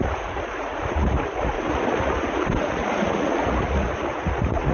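Wind buffeting the microphone in irregular low gusts over a steady hiss of water rushing past the hulls of a Hobie Tiger F18 catamaran under sail.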